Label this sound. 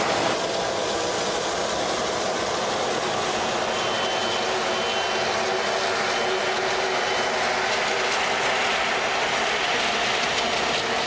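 jet airliner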